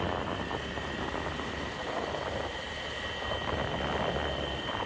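Steady wind rumble on the microphone mixed with the running noise of a vehicle moving along a road, with two thin steady high tones running through it.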